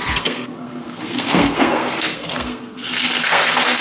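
Kitchen cabinet doors opening with a knock, then rummaging through packaged snacks on the shelf, with soft bumps. Plastic wrappers crinkle over the last second or so.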